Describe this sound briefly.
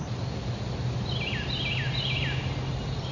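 A songbird singing faintly: runs of four or five quick repeated notes, each note dropping in pitch, sung several times with short pauses between.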